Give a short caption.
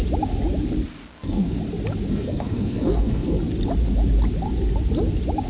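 Bubbling, gurgling water with a heavy low rumble.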